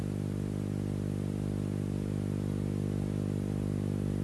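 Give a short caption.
Steady low hum with many evenly spaced overtones and a faint hiss, unchanging in pitch and growing slightly louder over the stretch.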